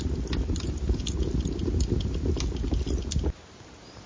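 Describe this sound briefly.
Wood fire burning in a mud-and-clay oven under a clay pot: a low rumble with scattered crackles and pops.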